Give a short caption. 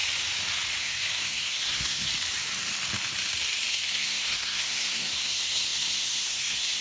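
Bachmann N scale Santa Fe steam locomotive and its freight cars running round the track: a steady high hissing whir from the small motor and wheels on the rails, swelling and fading as the train goes round.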